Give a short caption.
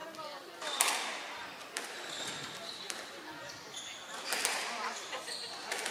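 Squash rally: the ball is struck by rackets and cracks off the court walls several times.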